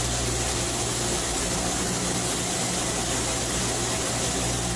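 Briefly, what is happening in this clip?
Steady machinery hum of a powered-up Nakamura Tome WT-300 CNC turning center sitting idle.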